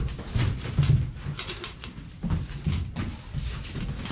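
Two people scuffling at close quarters: irregular rustling and knocking with low, muffled vocal sounds.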